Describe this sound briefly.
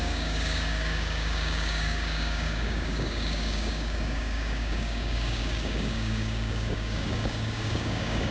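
Heavy diesel engine noise from a small tandem asphalt roller and passing highway truck and car traffic: a steady low drone.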